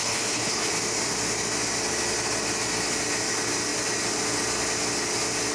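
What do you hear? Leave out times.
Steady machine hum and rushing noise from an Oxford Plasmalab 133 ICP380 plasma etch system running, the sound of its vacuum pumps and cooling fans, with several low steady hum tones.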